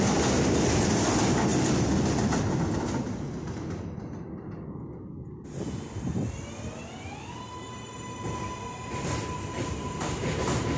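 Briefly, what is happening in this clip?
New York subway trains of R143 cars running on an elevated track, steel wheels on rail making a loud, steady rumble and clatter.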